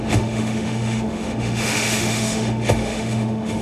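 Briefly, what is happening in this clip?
Soapy bath sponge squeezed in thick suds by rubber-gloved hands.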